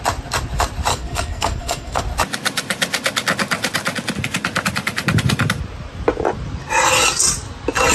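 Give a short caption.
A chef's knife chopping cooked bacon finely on a wooden cutting board.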